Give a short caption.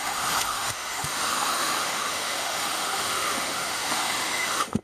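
Black & Decker heat gun running steadily, blowing hot air over a freshly washed circuit board to dry it.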